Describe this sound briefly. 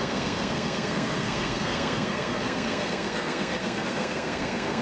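Empty covered grain hopper cars of a freight train rolling past, a steady rumble and rattle of steel wheels on the rails with clickety-clack over the joints.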